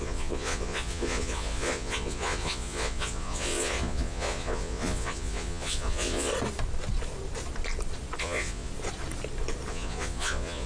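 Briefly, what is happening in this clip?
Close-miked chewing and biting of a mouthful of food, with irregular wet mouth clicks and crunches throughout.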